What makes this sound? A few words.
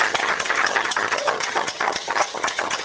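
applause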